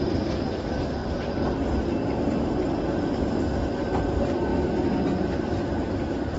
Sound effects > Vehicles
05.tram incurve town
In the city centre of a mid-sized Finnish city, a tram is driving in a curve. The driving speed is relatively slow, and the sound sample consists of the tram sound. Recorded on a Samsung Galaxy phone.
moving, tram, turn